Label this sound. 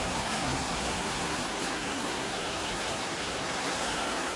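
ocean waves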